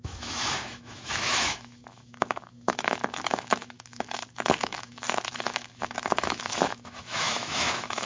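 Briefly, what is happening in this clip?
Dry vacuum debris, clumps of dust and lint mixed with confetti, small plastic gems and dirt, being squeezed and crunched by hand and let fall back onto the pile. It comes as repeated bursts of crunching and crinkling, with sharp little clicks of hard bits landing.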